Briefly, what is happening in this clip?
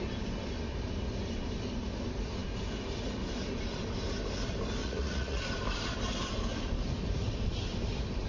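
Indian Railways passenger coaches rolling past on the track: a steady rumble of wheels on rails.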